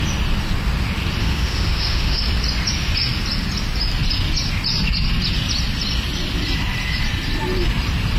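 Outdoor ambience: a steady low rumble with a quick run of short, high chirps, about four a second, from about a second in until near the end.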